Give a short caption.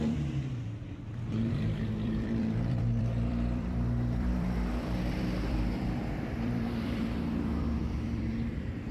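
Urban street traffic.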